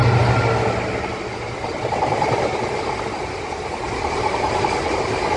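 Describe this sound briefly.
Freight train of empty container flat wagons passing close by, the wagons rumbling and clattering over the rails.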